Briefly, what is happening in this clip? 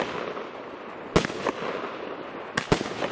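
Tropic TB408 'Revolution' 150-shot firework battery (cake) firing shot after shot.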